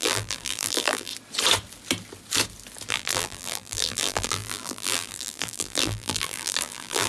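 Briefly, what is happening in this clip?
Thick slime being kneaded and squeezed by hand, giving off a dense run of irregular sharp crackles and pops as trapped air bursts.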